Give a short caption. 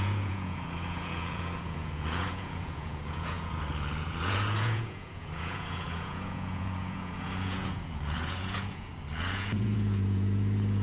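Four-wheel-drive's engine revving up and down under load as it crawls up a rough climb.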